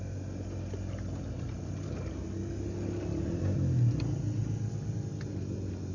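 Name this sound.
motor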